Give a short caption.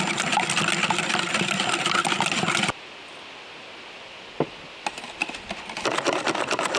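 Wire whisk beating batter in a stainless steel mixing bowl: a fast run of clinking and swishing as the wires strike the metal. It comes in three long spells with short pauses between, broken by a few single sharp clinks against the bowl.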